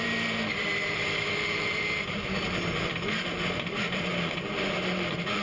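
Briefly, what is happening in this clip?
Ginetta GT5 race car's engine heard from inside the cockpit at racing speed.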